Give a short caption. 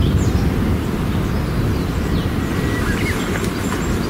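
Outdoor ambience.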